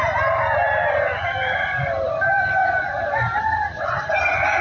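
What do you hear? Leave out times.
Several roosters crowing, their calls overlapping one another.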